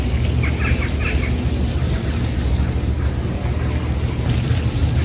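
Steady low wind rumble on the microphone, with two short bird chirps about a second in.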